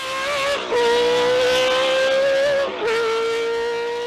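A high-revving racing car engine held at a nearly steady pitch. It dips briefly twice, about a second in and again near three seconds, each time dropping slightly in pitch as if shifting up a gear.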